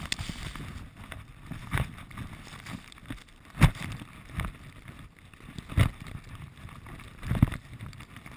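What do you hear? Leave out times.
Skis turning through deep powder snow.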